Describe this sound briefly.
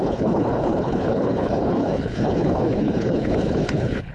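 John Deere 7230R tractor's six-cylinder diesel engine running steadily under load as it pulls a seed drill, with the drill's discs working the soil.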